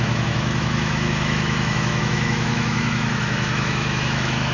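Cub Cadet riding lawn tractor's engine running steadily while it mows along the sidewalk edge close by.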